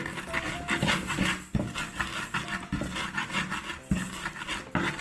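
Stone pestle grinding chili, salt and garlic in an earthenware mortar (ulekan and cobek): repeated rough scraping strokes with a knock about once a second.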